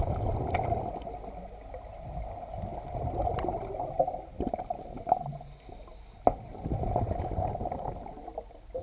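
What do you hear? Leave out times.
Underwater water noise heard inside a shark-diving cage.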